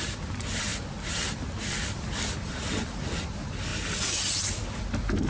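Paper kamishibai picture card being slid out of its wooden frame, a series of short rubbing swishes about two a second, then a longer, louder swish about three and a half seconds in. A few soft knocks come near the end.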